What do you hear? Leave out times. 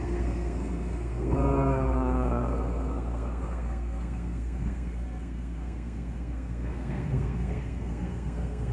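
Steady low rumble of a commuter train's railcar running, heard from inside the passenger cabin as it passes along a station platform.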